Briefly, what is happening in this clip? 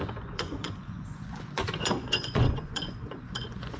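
Metal clanks and clicks of a UTV's cargo-bed tailgate being unlatched and lowered, with the latch and support cables rattling.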